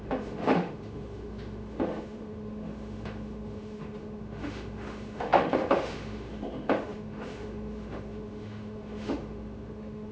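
Scattered knocks and clunks of household things being handled, in short clusters, the busiest just after five seconds in, over a steady low hum.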